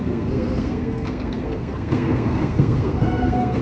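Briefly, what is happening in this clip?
Passenger coaches of a long train rolling past as it pulls out of the station, wheels clacking over rail joints with some wheel squeal.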